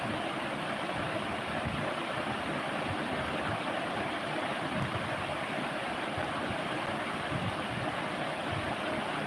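Steady rushing noise of a ceiling fan running, its airflow buffeting the microphone with low, uneven rumbles.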